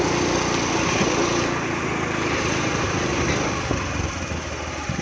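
Steady running noise of a moving road vehicle: a low engine hum and rumble with wind on the microphone, easing off slightly near the end.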